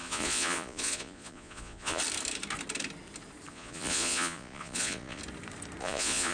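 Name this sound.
motorcycle kick-start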